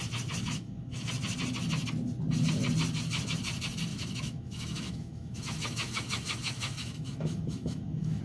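Copic alcohol marker nib rubbing quickly back and forth across paper in rapid, even strokes, in several runs broken by brief pauses.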